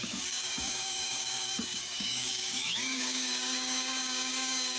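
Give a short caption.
Dremel rotary tool with a cutoff wheel on its flex shaft, cutting a notch into a stuck steel screw head. After a few small clicks it starts up with a steady high whine, and the grinding noise swells in several bursts as the wheel bites into the metal.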